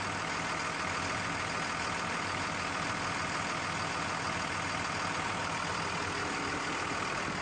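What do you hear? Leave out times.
Cummins ISB 5.9-litre straight-six turbo diesel in a Freightliner MT55 truck idling steadily, with a light diesel clatter.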